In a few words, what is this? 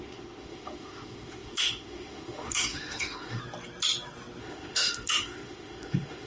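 chewing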